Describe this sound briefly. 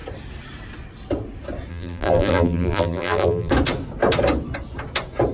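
Car hood being handled and lifted: a series of metal clunks and knocks.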